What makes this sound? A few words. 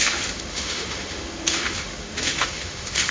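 footsteps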